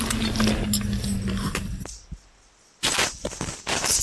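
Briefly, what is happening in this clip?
Scattered clicks and rattles of soldiers' gear and rifles being handled.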